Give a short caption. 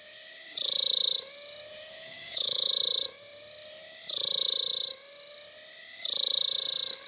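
Cicada singing.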